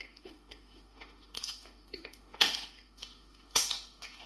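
Close-up eating sounds of a man eating semo fufu with okra soup by hand: irregular wet mouth smacks and chewing, the loudest about two and a half and four seconds in.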